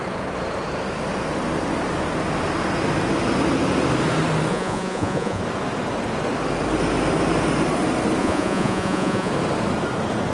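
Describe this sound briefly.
Steady hum of road traffic, an even rush of noise that swells a little in places.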